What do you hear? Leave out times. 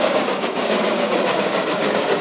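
Narrow-gauge steam train, the 1902 locomotive WB5 with its passenger coaches, rolling close past with continuous wheel-on-rail clatter.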